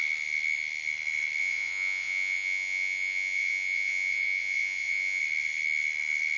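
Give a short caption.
Night chorus of calling animals at a waterhole: a steady, high-pitched unbroken drone, with a regular pulsing call in a higher register on top of it.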